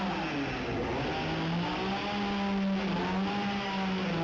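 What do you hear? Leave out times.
A small engine revving hard and held at high speed, dropping back and revving up again a few times, loudest through the long held stretches.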